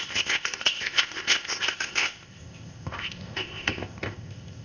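Pepper grinder being twisted, giving a fast run of dry clicks for a little over two seconds, then a few slower, scattered clicks.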